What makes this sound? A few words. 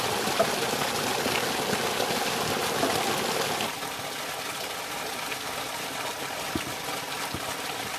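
hatchet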